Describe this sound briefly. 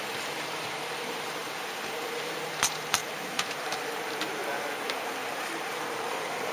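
Model train running along its track, heard from on board: a steady rolling hiss with a faint hum, and scattered sharp clicks as the wheels pass rail joints and points.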